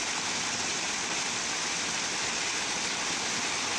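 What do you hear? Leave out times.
Small waterfall cascading between rocks: a steady, unbroken rush of falling water.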